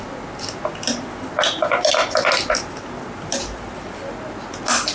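Small plastic clicks and taps as the control buttons of an infrared thermometer are pressed back into place in its housing. There is a quick run of clicks about two seconds in and a few single ones around it.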